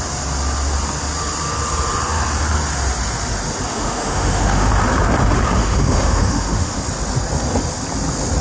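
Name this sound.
floodwater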